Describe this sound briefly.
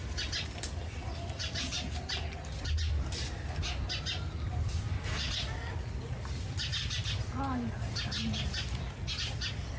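Rabbits munching fresh green stems, with quick runs of crisp crunching clicks coming again and again as several chew at once.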